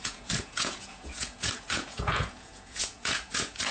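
Shaman's Dream oracle cards being shuffled by hand: an irregular run of quick card clicks and flicks, several a second.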